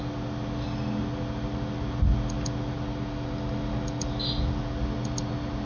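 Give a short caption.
Computer mouse clicks, mostly in quick pairs of ticks, and a few keyboard key presses.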